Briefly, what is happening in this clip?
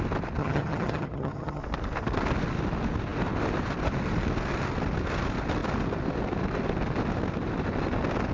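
Strong storm wind buffeting the microphone in a steady, loud rumble, with surf washing up the beach underneath.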